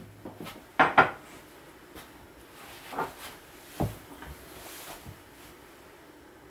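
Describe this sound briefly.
Dishes and utensils clinking and clattering in scattered knocks.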